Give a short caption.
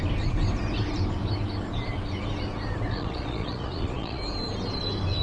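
Small birds chirping repeatedly over a steady low hum.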